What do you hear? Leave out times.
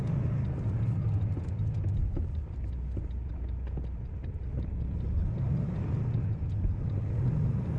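Steady low rumble of a vehicle's engine and road noise while driving.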